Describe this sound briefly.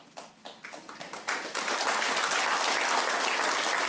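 Audience applause.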